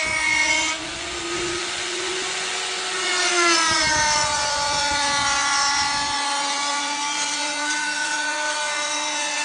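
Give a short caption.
Electric router mounted under a table running with a steady whine, its pitch dropping each time a wooden piece is fed into the bit and recovering between cuts, with the rasp of the bit cutting wood during the passes.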